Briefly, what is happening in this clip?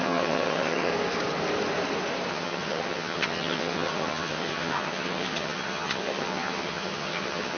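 Outdoor town-square ambience.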